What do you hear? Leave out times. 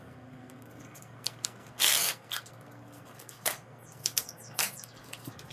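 A cordless DeWalt driver with a socket spinning the 17 mm nuts off an air-cooled VW engine case in short bursts.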